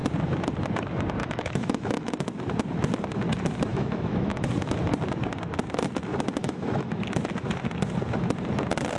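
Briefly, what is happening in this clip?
Fireworks display: a dense, unbroken barrage of bangs and crackling from shells bursting in quick succession.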